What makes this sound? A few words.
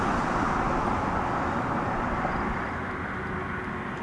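vehicle noise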